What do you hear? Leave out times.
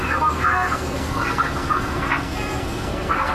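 Steady low drone of a tour bus's engine heard from inside the cabin, with a faint steady tone running under it. Bursts of indistinct talk come and go over it.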